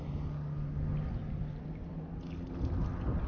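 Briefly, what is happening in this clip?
A cast net lands on the water with a short splash.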